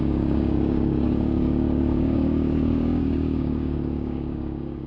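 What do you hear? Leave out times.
ATV (quad bike) engine running under steady throttle on a rough, rocky track.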